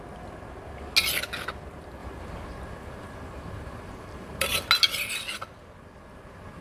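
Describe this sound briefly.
Metal serving spoon scooping wet salad out of a clay mortar onto a ceramic plate.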